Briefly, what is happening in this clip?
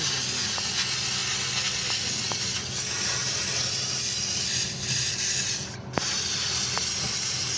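Aerosol carbon cleaner hissing steadily out of a spray can onto the bare valve body of a CVT transmission, with a few brief breaks where the spray stops.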